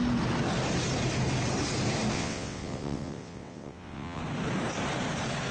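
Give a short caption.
E5-series Shinkansen bullet trains passing through stations at high speed, one pass after another: a loud, steady rush of air and rail noise that changes abruptly at several cuts, with a low hum under the later passes.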